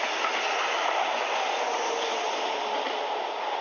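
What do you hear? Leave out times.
A train passing by on the rails.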